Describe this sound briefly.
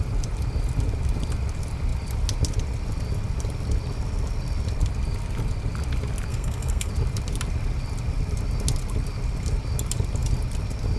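Layered night ambience inside a watermill. A low steady rumble runs under a wood fire in the hearth crackling with scattered sharp pops, while crickets chirp in a steady high pulsing trill.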